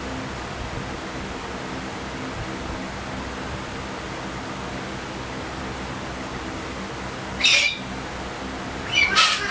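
Galahs giving harsh, rasping screeches: a single short screech about seven and a half seconds in, then a quick run of three more about a second later, over a steady background hiss.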